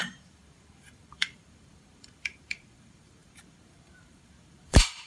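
Plastic flip-lid stopper of a Milton Thermosteel flask being handled: a few light clicks, then one sharp, loud snap about five seconds in.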